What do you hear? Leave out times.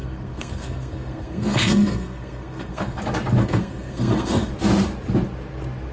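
Cast metal mold halves and wooden boards being handled and set down on a stainless-steel worktable: scattered knocks and metallic clinks, with a few short scraping rustles, over a steady low hum.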